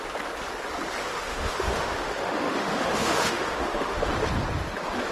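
Fast river current rushing over a shallow riffle, a steady wash of water, with a brief louder rush about three seconds in.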